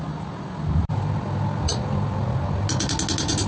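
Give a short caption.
Metal palette knife working thick wet acrylic paint, making fast sticky clicking and scraping as it mixes and spreads.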